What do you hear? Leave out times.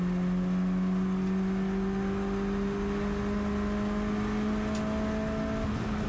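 MINI race car engine heard onboard at racing speed.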